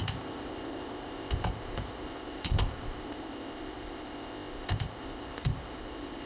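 Scattered computer keyboard key presses and mouse clicks, about six separate clicks, the loudest a little over two seconds in.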